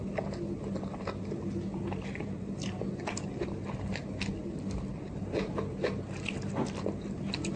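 Close-miked chewing of a mouthful of chicken biryani, with short wet mouth clicks and smacks scattered through, more of them in the second half, over a low steady hum.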